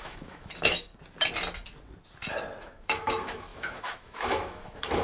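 Metal clinks and clanks from a pipe wrench and threaded black iron pipe fittings being handled, a handful of separate sharp knocks.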